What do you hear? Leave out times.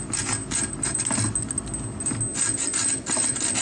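Hand hacksaw cutting through a steel electrical conduit clamped in a vise: a continuous run of rasping back-and-forth strokes of the fine-toothed blade on metal.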